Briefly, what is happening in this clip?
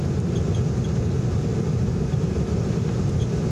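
Steady cabin noise of an airliner on approach with flaps lowered, inside the cabin: an even rumble of the engines and air rushing past the fuselage.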